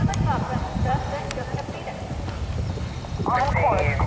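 Galloping horse's hoofbeats thudding on a dirt and grass course, quieter in the middle, as it approaches a log jump. People's voices come up louder near the end.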